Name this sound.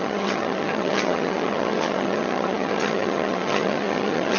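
paint stroke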